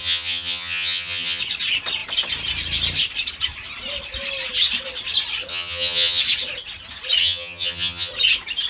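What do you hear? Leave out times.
Many small aviary birds chirping and twittering together, with wings fluttering.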